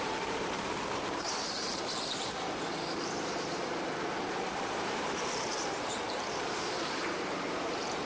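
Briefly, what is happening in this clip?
Go-kart engine running, its pitch rising and falling again and again as the kart speeds up and slows for corners. Tyres squeal briefly several times.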